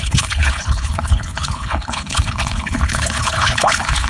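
Muddy water splashing and dripping as a hand gropes and scoops in a small water-filled hole, with many small irregular splashes.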